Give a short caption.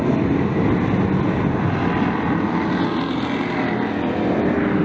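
Dirt-track race trucks' engines running hard around the oval, a continuous loud drone whose pitch rises and falls several times as trucks pass by.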